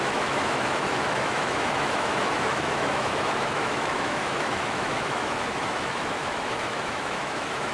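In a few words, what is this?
rain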